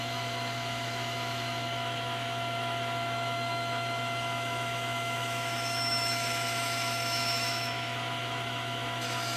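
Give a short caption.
Table saw running with a steady hum, its blade cutting into the back of a length of painted wooden molding passed across it to rough out a coped joint.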